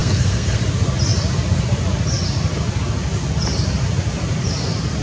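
Steady outdoor background noise with a heavy low rumble. A short high chirp repeats about once a second over it.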